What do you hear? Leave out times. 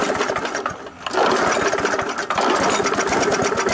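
Weed Eater 22-inch push mower's 3.75 hp engine pull-started on fresh fuel after running dry.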